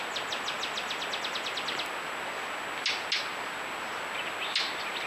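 A bird singing a rapid run of about twenty short down-slurred whistled notes that speeds up, then three sharp, short, louder sounds, two close together and one more over a second later.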